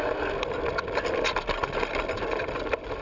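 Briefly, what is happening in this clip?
Diamondback hardtail 29er mountain bike riding fast down a dirt trail: a steady rush of wind and tyre noise, with the bike knocking and rattling over bumps now and then.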